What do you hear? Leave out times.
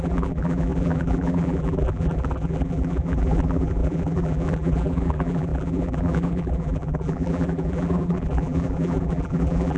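Steady wind rushing over the microphone of an Indian Springfield motorcycle at riding speed, with engine and road noise mixed in underneath.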